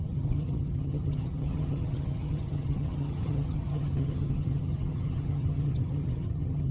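Steady low rumble of a car driving a rutted, slushy dirt road, heard from inside the cabin: engine and tyre noise.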